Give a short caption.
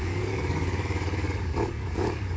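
Ducati 998 RS superbike's 998 cc V-twin engine running at idle.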